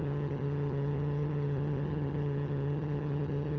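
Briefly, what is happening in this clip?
Motorcycle exhaust through an aftermarket Pro Liner muffler while riding at a steady cruise.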